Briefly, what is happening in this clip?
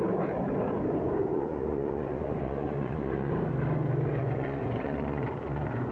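Eurofighter Typhoon jet passing, a broad rushing noise.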